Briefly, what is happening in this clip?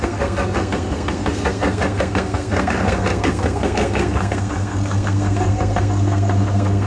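Meat grinder running continuously with a steady low hum, grinding ice cream bars.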